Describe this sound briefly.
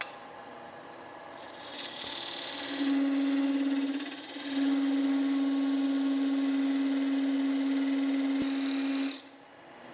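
A narrow parting tool cutting into a wood spindle turning on a lathe.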